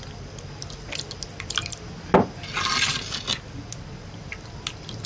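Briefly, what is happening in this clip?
Liquid splashing and dripping in short, scattered bursts as curry is ladled from a clay pot and water sits beaded on a banana leaf.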